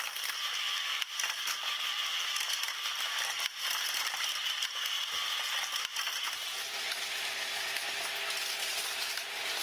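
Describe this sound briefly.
Battery-powered Tomica toy playsets running together: small motors and plastic gear lifts whirring and ratcheting steadily, with die-cast minicars clicking and clattering along and down the plastic tracks.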